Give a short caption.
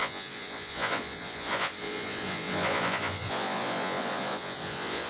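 Steel parts clanking and knocking on a workbench and vise, with two bursts of rapid clicking.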